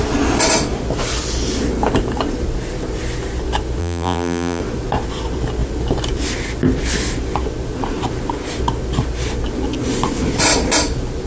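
Thin laser-cut plywood model pieces being handled and fitted together: soft rubbing and scattered light clicks and taps, with sharper clicks about half a second in, twice in the middle and a close pair near the end.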